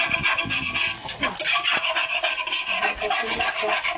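Long-handled metal spatula scraping and stirring food around a steel wok, a quick run of repeated rasping scrapes.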